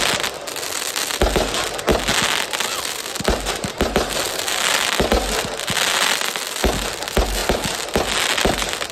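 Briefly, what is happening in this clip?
Aerial fireworks launching and bursting.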